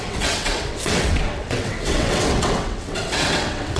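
Boxing sparring: gloved punches thudding and feet shuffling on the ring canvas, with a sharp impact about a second in and several softer hits after.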